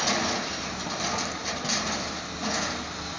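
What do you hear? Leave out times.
Diesel engines of a farm tractor and a Caterpillar 320D excavator running, with irregular clattering knocks.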